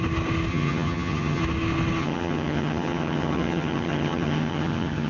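Outboard motor of a bass boat running at speed, with wind and water rushing past. About one and a half seconds in, the sound changes abruptly from a steady engine hum to a rougher rushing noise.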